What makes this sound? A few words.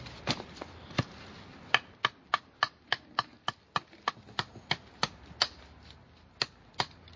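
knife chopping wood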